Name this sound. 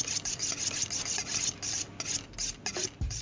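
knife sharpening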